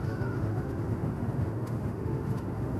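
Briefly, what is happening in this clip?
Airbus A330 airliner on its landing approach: engine and airflow noise, a steady low rumble.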